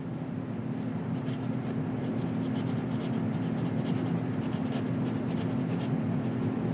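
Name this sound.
knife on foam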